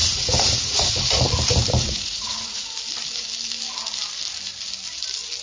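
Rice sizzling in hot oil in a metal wok, stirred and scraped with a metal ladle in quick repeated strokes that knock against the pan. The stirring stops under two and a half seconds in, and the steady sizzle carries on alone.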